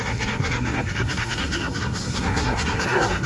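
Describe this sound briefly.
Newborn Miniature American Shepherd puppies squeaking in short, high whimpers that rise and fall in pitch.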